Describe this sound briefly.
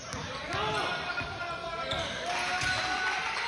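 A basketball bouncing on a hardwood gym floor as players dribble, mixed with players' indistinct voices and calls echoing in a large gym.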